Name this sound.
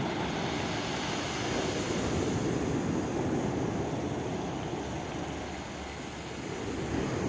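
ocean waves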